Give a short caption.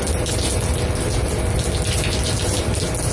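Steady rain falling, with many sharp drops and drips close by over a low rumble and a faint steady hum.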